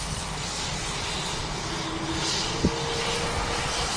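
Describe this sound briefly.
Boeing 787's Rolls-Royce Trent 1000 jet engines at taxi power as the airliner rolls past.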